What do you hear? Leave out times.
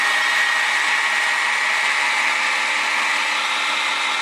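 Yonanas frozen treat maker's electric motor running as frozen fruit is pushed through it and comes out as soft-serve. The whine is steady and shifts a little in pitch as it goes.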